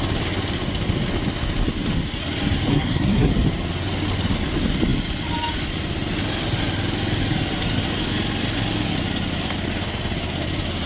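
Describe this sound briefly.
Motorcycle engine running steadily.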